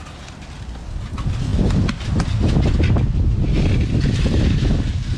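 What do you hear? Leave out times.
Wind buffeting the microphone.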